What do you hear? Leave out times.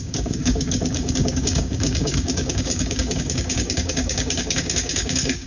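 .22LR cartridges being stripped out of an AR-type .22LR conversion magazine with a hand unloader tool: a fast, continuous run of small metallic clicks.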